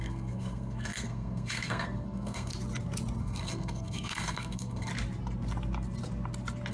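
Handling of a plastic Kinder Surprise toy capsule and its folded paper leaflet: light plastic clicks and paper crinkling as the leaflet is unfolded, with the sharpest clicks about a second in and about four seconds in. A steady low hum runs underneath.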